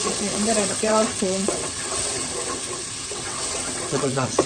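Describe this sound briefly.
Ginger-garlic paste sizzling in hot oil in a non-stick pot, stirred and scraped with a wooden spatula.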